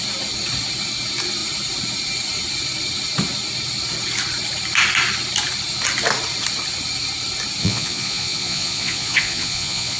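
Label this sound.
plastic packaging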